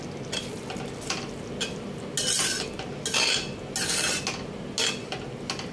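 Flat spatula stirring and scraping thick chilli chicken gravy in a metal pot: a run of irregular scrapes and swishes, the loudest about halfway through, over a steady low hum.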